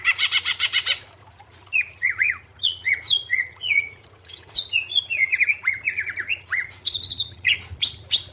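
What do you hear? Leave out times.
Male greater green leafbird (cucak ijo) singing.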